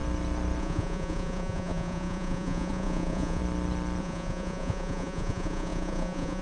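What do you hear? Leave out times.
Steady electrical mains hum with a faint hiss underneath, unchanging throughout, with no other sound: the bare track of silent archival film footage.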